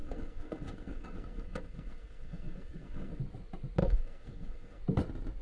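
Dry cloth rubbing and wiping the inside of a cabinet-type UV sterilizer: a continuous rough scrubbing with many small clicks. Two sharper knocks stand out, about three and a half seconds in and again a second later.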